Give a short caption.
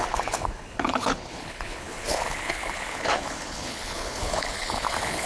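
Diced chicken frying in an oiled paella pan with a faint, steady sizzle.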